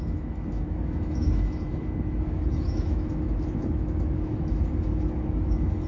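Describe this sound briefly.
Inside an Optare Solo M880 single-deck bus on the move: steady engine drone and road noise with a faint thin whine.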